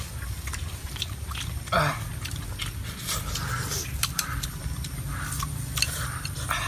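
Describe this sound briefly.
People eating rice porridge from small bowls: chewing and slurping, with frequent light clicks of chopsticks against the bowls.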